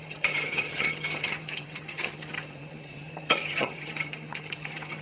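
Spoon stirring broken biscuits and chocolate sauce in a glass bowl: scattered clinks and scrapes against the glass, with a sharper knock about three seconds in. A faint steady hum runs underneath.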